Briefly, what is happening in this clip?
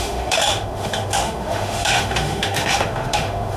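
Screwdriver and metal parts clicking and clinking against the sheet-metal case of a computer power supply as its cooling fan is unscrewed and pulled out.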